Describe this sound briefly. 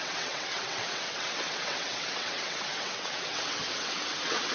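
Steady rushing of a waterfall.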